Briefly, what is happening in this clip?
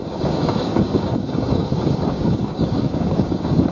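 Steam-hauled train running along the line behind BR Standard Class 4 2-6-4T tank locomotive no. 80151, heard from an open carriage window: a steady rumble of wheels on the rails with irregular small knocks.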